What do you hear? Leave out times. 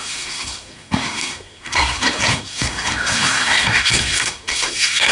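Cardboard phone-box packaging being handled: the inner tray and a card envelope rubbing and scraping as they are worked loose and lifted out.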